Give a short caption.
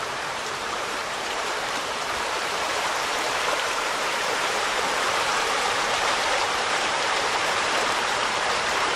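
Shallow rocky creek rushing and babbling over a riffle of stones, a steady, unbroken sound of running water.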